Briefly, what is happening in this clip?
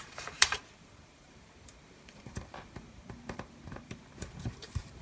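Light ticks and taps of paper stickers being peeled from a sticker sheet and pressed onto a paper planner page.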